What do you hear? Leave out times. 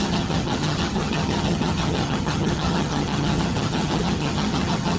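Moving train heard from an open carriage window: steady running noise of the coach's wheels on the rails, with wind blowing across the microphone.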